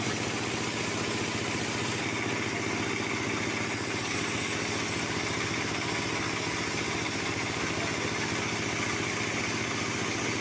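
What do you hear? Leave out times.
Band sawmill running steadily as its blade rips lengthwise through a squared sonokeling timber: a continuous low mechanical drone under the hiss of the cut.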